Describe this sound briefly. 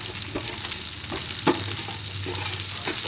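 Garlic, green onion and ginger sizzling in hot oil in a stainless steel stockpot, stirred with a metal ladle that clicks and scrapes against the pot. Late on, pork bones go in with a thud and the sizzling grows louder.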